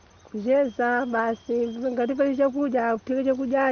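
A woman speaking in a language other than English, in short phrases starting about half a second in, with faint steady insect chirping behind her.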